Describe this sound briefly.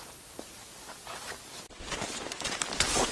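Footsteps crunching on packed snow and ice, with clothing rustling, as an angler walks up to his ice holes.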